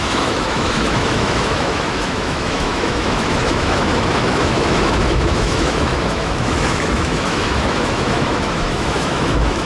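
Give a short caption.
Sea waves washing and splashing against the concrete tetrapods of a breakwater, swelling and easing, with wind on the microphone.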